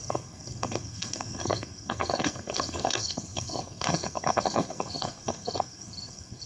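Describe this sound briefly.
A puppy chewing and pawing at a thin plastic water bottle: irregular crackles and crunches of the plastic, in clusters with short pauses between.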